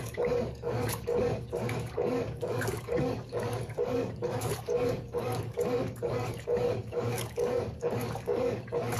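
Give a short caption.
Brastemp Baby Mondial top-loading washing machine agitating during its soak cycle.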